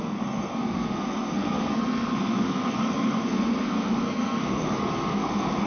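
Steady, loud mechanical roar with a low hum: the running noise of a commercial kitchen's stove burner and wall exhaust fan.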